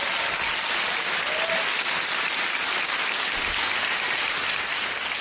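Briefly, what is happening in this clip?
Large concert-hall audience applauding.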